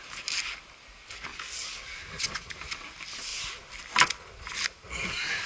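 Irregular scraping and rustling as a paddleboard and its rack are handled with gloved hands, with a sharp knock about four seconds in.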